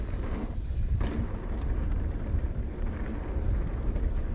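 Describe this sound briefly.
Wind buffeting a GoPro action camera's microphone while riding a Trek Fuel EX 8 full-suspension mountain bike down a dirt trail, with tyre rumble and frequent knocks and rattles over bumps. The noise dips briefly several times.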